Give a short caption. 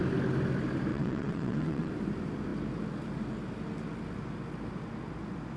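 Massey Ferguson tractor's diesel engine running steadily under load as it pulls a mounted reversible plough through the soil, fading as it moves away.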